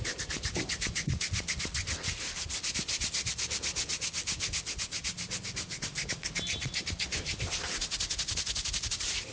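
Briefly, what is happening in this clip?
Fingers rubbing briskly through short hair on a man's scalp during a head massage, a rapid, rhythmic scratchy rustle.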